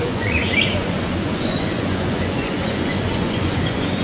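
Steady outdoor background noise with a few faint, short rising bird chirps: one near the start, one about two seconds in and one near the end.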